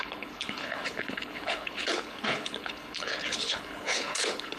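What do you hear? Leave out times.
Close-up eating sounds of mutton curry and rice being eaten by hand: wet chewing, smacking and squelching, with many short wet clicks.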